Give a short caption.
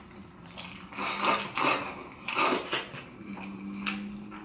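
Eating sounds: bites and chewing of crispy battered chicken, with wooden chopsticks clicking against a ceramic bowl, in short scattered bursts.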